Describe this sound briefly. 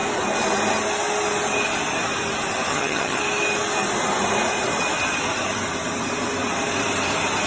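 Upright vacuum cleaner running steadily as it is pushed back and forth over rugs and a wooden floor, its motor note wavering slightly with each stroke.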